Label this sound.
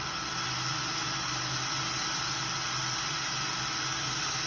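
cordless drill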